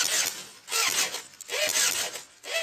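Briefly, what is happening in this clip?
Airsoft gun fired at close range in rapid bursts, each a fast string of sharp cracks.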